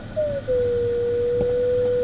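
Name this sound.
variometer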